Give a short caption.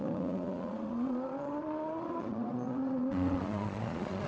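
Mercedes-AMG car engine revving hard, its pitch climbing in repeated sweeps with breaks between them, as when accelerating through gear changes.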